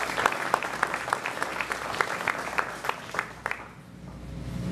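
Audience applauding, a round of hand claps that thins out and dies away about four seconds in.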